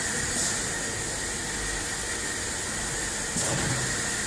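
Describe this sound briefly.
Stainless steel keg washer-filler running its automatic cycle.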